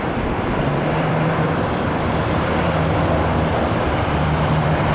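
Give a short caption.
Boeing 737-700 jet airliner's CFM56 engines running as a steady rush of noise that swells and eases several times.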